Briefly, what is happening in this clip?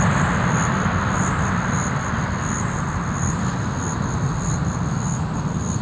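Insects chirping steadily, a high, fast-pulsing trill that carries on throughout.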